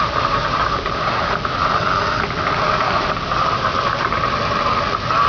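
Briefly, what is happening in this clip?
Battery-powered Undercover Mouse cat toy running: a small motor whirring steadily, with light clicks from the wand moving under its fabric skirt.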